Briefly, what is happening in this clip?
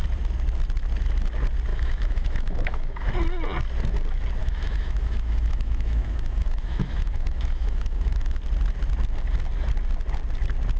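Steady low rumble of a pickup truck driving slowly on a rutted dirt road, heard from inside the cab, with a few knocks from bumps in the track.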